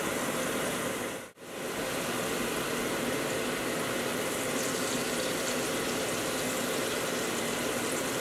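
Battered white perch fillets deep-frying in hot oil: a steady, loud, crackling sizzle, with one brief dropout about one and a half seconds in.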